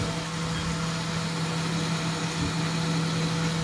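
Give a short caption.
3D printer running a print: a steady motor and fan hum, with short high whines from the stepper motors coming and going as the print head moves.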